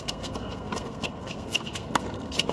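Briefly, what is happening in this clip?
Tennis ball hit back and forth with rackets on a hard court: a run of sharp pops, with scuffing footsteps and short shoe squeaks between the hits.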